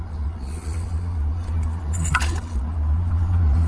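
A single light click about halfway through, from headlight bulbs being handled, over a steady low rumble.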